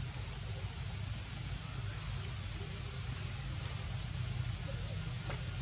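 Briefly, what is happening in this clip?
Steady high-pitched drone of insects over a low rumble.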